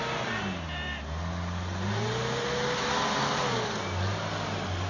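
Toyota Hilux LN106 turbo-diesel engine revving up and down under load as the truck crawls up a steep dirt bank, the pitch rising and falling several times.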